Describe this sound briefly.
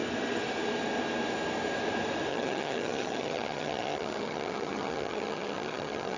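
Two robot vacuum-mops, a Dreame L20 Ultra and a Roborock S8 Pro Ultra, vacuuming and mopping on a tile floor: a steady whir of their suction fans and brushes, with a faint high whine.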